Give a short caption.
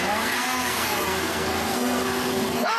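Chainsaw engine running and revving, its pitch swinging up and down.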